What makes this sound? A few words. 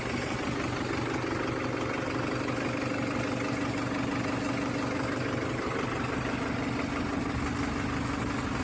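tractor engine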